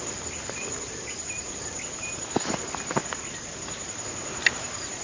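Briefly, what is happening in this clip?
Steady, high-pitched trilling of insects, unbroken throughout. A few sharp clicks sound over it.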